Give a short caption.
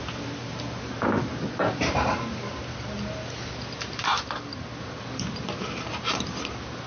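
Irregular light clicks, taps and rattles, some in quick clusters, over a steady low hum.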